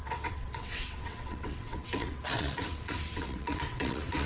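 Light, irregular clicks and rattles of a homemade belt-sander arm on a Hilti AG 4S-A22 cordless grinder as it is handled and adjusted by hand, with the motor off.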